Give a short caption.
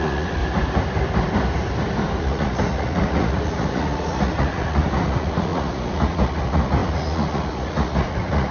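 E657 series Jōban Line limited express train pulling out of the station, its wheels clattering steadily over the rail joints.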